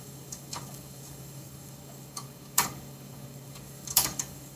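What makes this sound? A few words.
circuit board chip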